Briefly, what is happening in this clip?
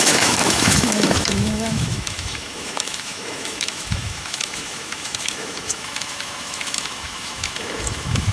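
Mostly quiet outdoor sound with faint, distant voices and small scattered crunches and clicks, like snowshoes treading on snow.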